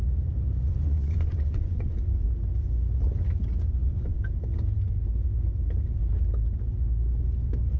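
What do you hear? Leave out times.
Off-road vehicle's engine running at low speed, a steady low rumble with a faintly wavering engine note.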